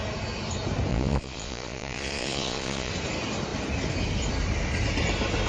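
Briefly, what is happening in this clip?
Double-stack intermodal freight train rolling past close by: a steady heavy rumble of wheels on rail.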